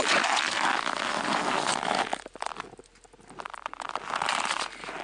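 Snow and ice crunching and crackling at a fishing hole in the ice, dense for the first two seconds or so, then scattered crunches and clicks with a short louder spell about four seconds in.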